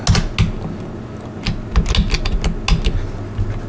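Typing on a computer keyboard: a dozen or more uneven keystrokes as a line of code is corrected.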